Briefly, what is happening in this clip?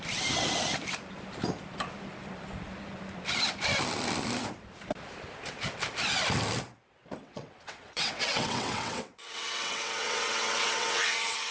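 Power tools working wood.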